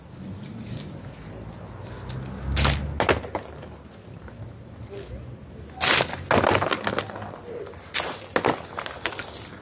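A plastic hand olive rake is combed through olive branches to strip the fruit. The leaves and twigs rustle and snap in three short bursts, the busiest just past the middle.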